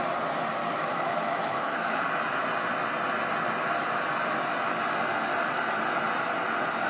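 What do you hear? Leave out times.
Two handheld gas torches firing into a small crucible furnace, with a steady loud hiss of burning gas.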